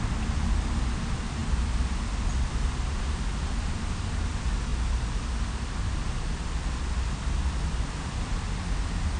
Casa del Reloj, 14h
The clock of Casa del Reloj is a typical soundmark of Legazpi/Arganzuela district.
Madrid, Spain, 21 November 2010